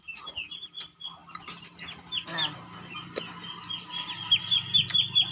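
Backyard birds chirping: a quick run of short, high, falling chirps, several a second, growing louder in the second half, over a low steady hum.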